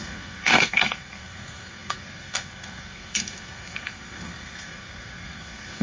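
USB cables and their cardboard packaging being handled: a couple of sharp clicks and rustles about half a second in, then a few faint, scattered taps.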